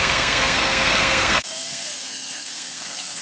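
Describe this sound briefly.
Steady mechanical noise with a hum.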